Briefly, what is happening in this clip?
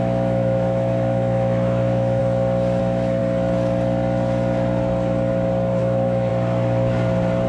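Small gasoline engine of lawn-care equipment running steadily at constant throttle, a continuous engine hum with a steady whine.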